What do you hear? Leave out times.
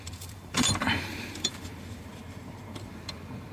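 A few light metallic clicks and taps of a screwdriver and gloved hand working at the shift-cable linkage on a steering column.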